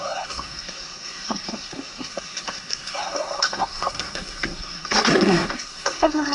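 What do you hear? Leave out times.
Chickens clucking in short, scattered calls.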